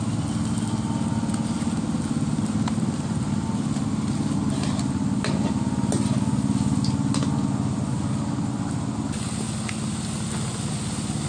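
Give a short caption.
Manioc patties deep-frying in hot oil in a steel wok over a wood fire, sizzling with scattered crackles and pops.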